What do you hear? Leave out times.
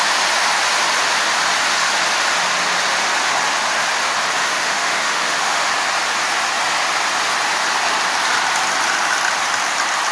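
Several Marx toy trains running at once on three loops of three-rail tinplate track: a steady, even rush of wheels running on the metal rails.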